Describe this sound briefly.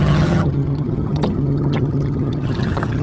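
Small boat drifting on calm sea: a low rumble of water with faint scattered ticks and slaps against the hull.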